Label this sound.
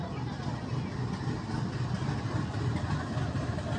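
train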